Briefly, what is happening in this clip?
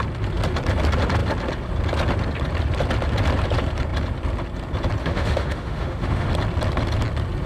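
A gravity-powered soapbox cart rolling at speed, with the continuous rumble and rattle of its wheels on the track and wind buffeting its onboard microphone.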